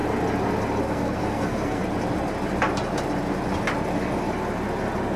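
Ore-processing machinery of a restored gold mill running: a steady mechanical din with a low hum, and a couple of sharp clicks about three and four seconds in.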